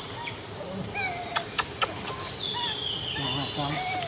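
Steady, high-pitched chorus of insects buzzing without pause, with short chirping calls coming and going over it. Three sharp clicks fall in quick succession about halfway through.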